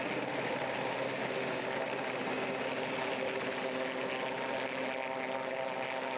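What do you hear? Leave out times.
Royal Navy Westland Sea King search-and-rescue helicopter hovering low over the water, its rotors and turbine engines running with a steady, unbroken drone and whine.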